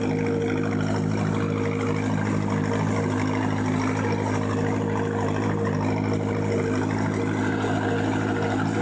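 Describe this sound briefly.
1949 Massey-Harris 22 tractor's four-cylinder engine running steadily at an even speed while the tractor is driven over snow.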